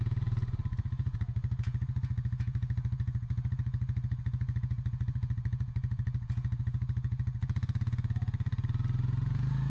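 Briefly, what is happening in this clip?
ATV (four-wheeler) engine running.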